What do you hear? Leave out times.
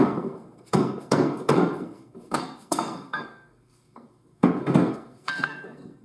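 Dead-blow mallet striking the aluminum housing of an NP231 transfer case again and again, in irregular runs of sharp knocks, to break the case halves apart.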